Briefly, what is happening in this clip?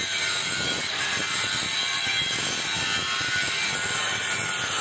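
Electric angle grinder grinding the face of a round steel plate.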